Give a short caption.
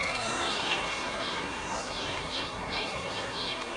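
Several birds chirping and warbling over a steady rushing background noise.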